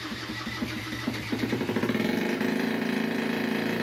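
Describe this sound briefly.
Piaggio Quartz scooter's two-stroke engine.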